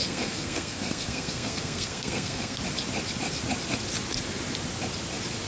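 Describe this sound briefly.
Fine-tip ink pen scratching quick short strokes on paper, hatching texture into a drawing.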